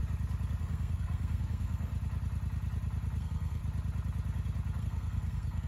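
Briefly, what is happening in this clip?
ATV engine idling steadily with a fast, even pulse.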